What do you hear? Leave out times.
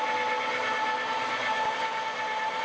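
Electric meat grinder's motor running steadily with an even whine and a few faint clicks.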